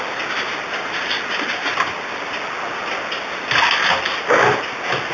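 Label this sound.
clock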